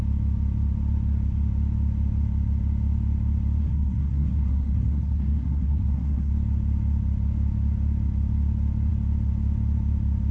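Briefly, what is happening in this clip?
Can-Am Maverick X3 side-by-side running steadily on the move: an even, low rumble that holds at one level throughout.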